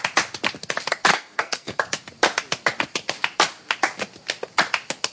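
A group doing body percussion: hand claps and slaps on the chest in a fast, steady interlocking rhythm, several sharp hits a second with louder accents.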